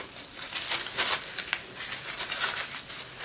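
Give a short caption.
Irregular rustling and crinkling with many small clicks, as of plastic or gloves being handled.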